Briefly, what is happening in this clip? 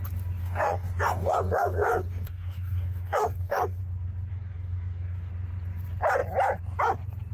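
Dogs barking in short clusters of two to five barks.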